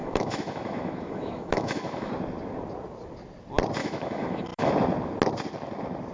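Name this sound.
rifle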